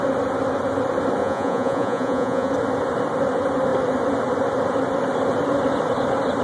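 Steady buzzing of a large mass of honeybees flying around an open hive and the box they are being knocked out of, a dense, even hum that doesn't change.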